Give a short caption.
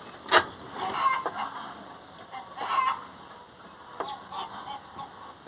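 Chickens clucking: short calls come in bursts, with brief pauses between them.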